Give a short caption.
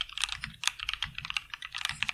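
Fast, continuous typing on a CannonKeys Vida 60% bottom-mount mechanical keyboard with Everfree Curry linear switches, CannonKeys November Fog keycaps and a polycarbonate plate, with no case or plate foam. The keystrokes sound pretty quiet and short, with little ping or hollowness because the case leaves barely any room for the sound to resonate.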